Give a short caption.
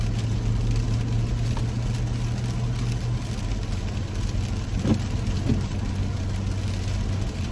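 Car engine and road noise heard from inside the cabin: a low idle.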